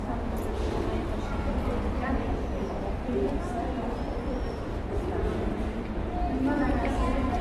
Poznań, express tram line, kurpińskiego stop - waiting for my ride
waiting for a tram, old and modern carriages arrive, squeals of young pigeons
Poznań, Poland, 18 July, ~10:00